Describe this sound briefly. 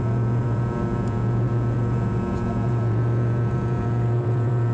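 A Fokker 100's rear-mounted Rolls-Royce Tay turbofans at takeoff thrust, heard inside the cabin during the takeoff roll and liftoff. They make a loud, steady drone with a strong low hum and several held tones above it.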